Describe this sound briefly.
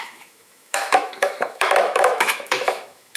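Countertop blender with a plastic jar running steadily on high, grinding rolled oats and pumpkin into a thick pancake batter.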